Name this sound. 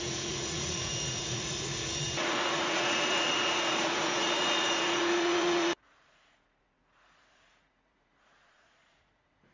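table saw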